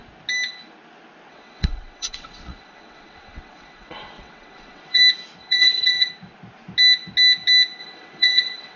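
Cosori air fryer's touch control panel beeping, one short high beep for each button press as the temperature and timer are set. There are two beeps at the start, then a quick run of about ten from midway on. A single dull thump about two seconds in.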